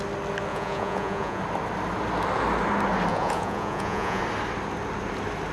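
A vehicle passing by: road and engine noise that swells to a peak about halfway through and then fades.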